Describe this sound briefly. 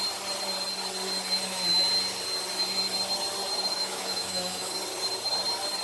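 Bissell Powerforce Helix upright vacuum cleaner running steadily while vacuuming carpet: a continuous motor drone with a steady high whine over it.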